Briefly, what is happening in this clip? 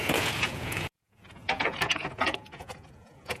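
Clicks and rattles of metal parts and locking pliers being handled.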